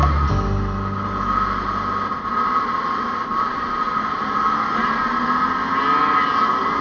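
Two-stroke engine running at high revs: a steady, high-pitched buzzing drone that holds a nearly even pitch throughout.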